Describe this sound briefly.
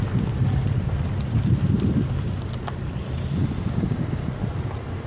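Car driving along a paved road at low speed: a steady engine and tyre rumble with gusts of wind on the microphone.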